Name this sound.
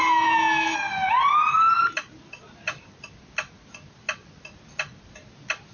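clock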